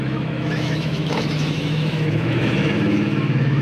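Radio-controlled monster trucks launching off the start line and racing across gravel, with a hiss of motor and tyre noise from about a second in. A steady low hum runs underneath.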